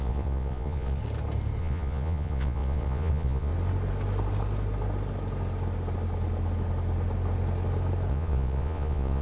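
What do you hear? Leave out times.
Cessna 172's piston engine running at low taxi power, heard from inside the cockpit as a steady low drone from engine and propeller.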